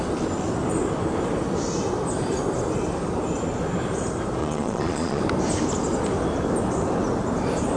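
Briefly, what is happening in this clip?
Steady outdoor background noise: an even low rush with faint, scattered high chirps or rustles.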